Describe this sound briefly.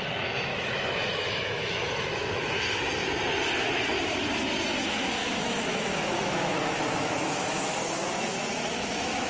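Boeing 737-900ER's CFM56 jet engines on landing approach passing low overhead.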